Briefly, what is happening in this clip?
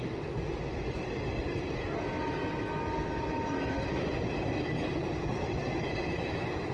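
Indian Railways ICF passenger coaches of an express pulling out of a station, rolling past close by with a dense rumble and clatter of wheels on the rails that grows louder.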